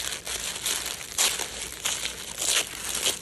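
Dark packaging wrap crinkling as it is gripped and handled, a run of irregular rustles and crackles. The loudest is a sharp crinkle a little under one and a half seconds in.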